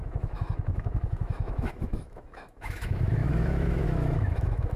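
Motorcycle engine chugging at low revs in an even pulse. About two and a half seconds in it briefly drops away, then revs up louder for about a second and a half before settling back to a low chug.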